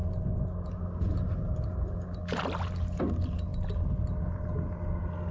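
Water lapping against a small boat's hull over a steady low drone, with two brief sharp sounds about two and a half seconds in, half a second apart.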